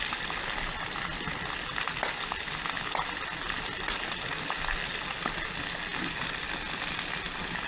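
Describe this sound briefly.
Small waterfall of thin streams pouring steadily onto rock and into a shallow pool, a constant hiss of water.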